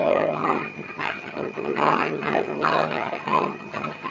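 Pet hounds vocalizing in a string of short whines whose pitch bends up and down.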